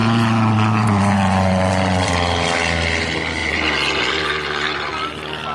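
Single-engine propeller race plane passing low and fast, then flying away. Its engine and propeller drone is loudest at first, then drops steadily in pitch and fades as it recedes.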